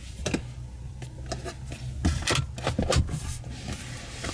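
Rear center armrest and its pop-out plastic cup holders in a 2017 BMW 5 Series being handled and folded away: a few sharp plastic clicks and knocks, the loudest about two and a half and three seconds in.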